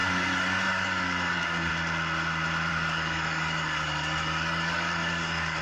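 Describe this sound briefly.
Superkart's two-stroke engine running at a fast idle with the kart stationary, warming up.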